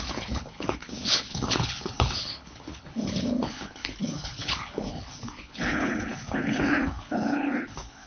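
Toy poodle puppies play-fighting, giving short growls, one in the middle and three in quick succession near the end, with scuffling and light knocks of paws and bodies on dog beds and a wooden floor in the first couple of seconds.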